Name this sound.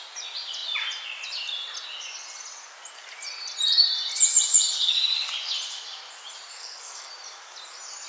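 bird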